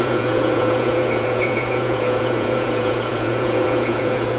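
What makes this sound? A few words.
metal lathe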